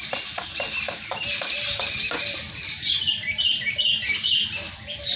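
Peacock's beak tapping on a plastic tub as it pecks and drinks, a quick run of sharp taps that stops for a while in the middle and starts again near the end. Small birds chirp in the background, with a series of falling chirps while the tapping pauses.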